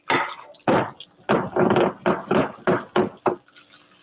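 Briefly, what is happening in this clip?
Basting cauliflower steaks in a frying pan of hot butter: irregular clicks and small pops as a spoon knocks against the pan and the butter spatters, coming in clusters.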